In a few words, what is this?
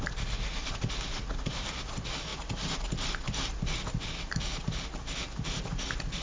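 metal parts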